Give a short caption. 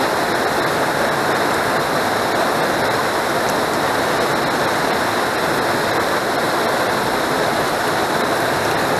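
Steady rushing of river water, an even wash with no breaks or changes.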